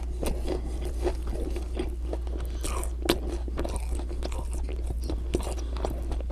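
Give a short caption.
Close-miked chewing of a pizza sandwich stuffed with chicken Caesar salad and croutons: irregular crunching and wet mouth clicks throughout.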